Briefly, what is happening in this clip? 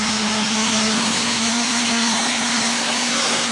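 Modified turbocharged John Deere pulling tractor at full throttle, dragging a weight-transfer sled.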